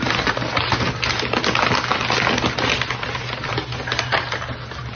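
Newspaper packing rustling and crinkling as an orchid plant is unwrapped by hand: a dense, uneven run of small crackles.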